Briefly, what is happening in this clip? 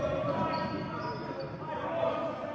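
A basketball bouncing on a sports-hall floor during play, with players' indistinct shouts and calls and short squeaks, all echoing in the large hall.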